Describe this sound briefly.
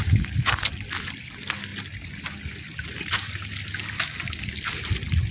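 Water trickling faintly over mud and dirt, with scattered light crunches and ticks.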